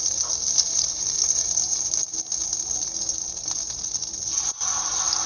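Butter sizzling as it melts in a stainless steel pan on the stove: a steady high-pitched crackling hiss.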